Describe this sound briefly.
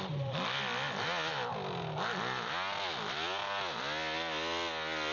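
Dirt-bike engines revving hard under load as they climb a steep slope, the pitch repeatedly rising and falling with the throttle.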